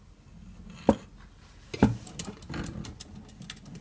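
Metal knocks and clicks of coaster brake parts being turned and seated inside a bicycle rear hub: two sharp knocks about a second and one and a half seconds in, then a run of light ticks.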